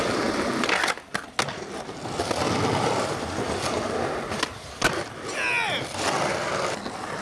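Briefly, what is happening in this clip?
Skateboard wheels rolling over concrete and stone paving, broken by several sharp clacks of the board popping and landing.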